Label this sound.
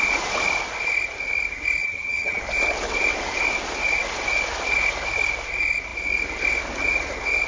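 cricket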